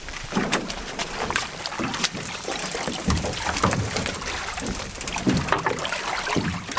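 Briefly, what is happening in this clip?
A canoe being launched from the shore: its hull knocking and scraping as it is tipped and slid down into shallow water.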